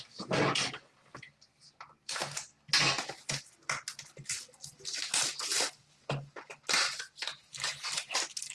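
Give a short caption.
Cardboard box and hockey card packs handled and opened: an irregular run of short, sharp crackles, rips and clicks as the box is torn open and packs are pulled out and set down on a glass counter.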